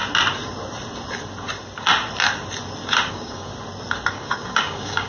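Knife cutting through a tray of set singhara-flour barfi, the blade clicking and tapping against the metal tray in sharp, irregular clicks, the loudest a little over one and a half seconds in.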